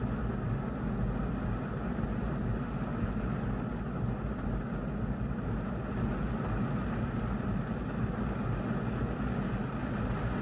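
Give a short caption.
Heavy rain pounding on a car's roof and windshield, heard from inside the cabin as a steady, dense noise that is heaviest low down.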